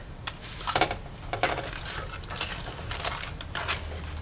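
Spatula scraping and knocking against a wok while crab pieces in thick chilli sauce are stirred: a string of irregular clinks and scrapes.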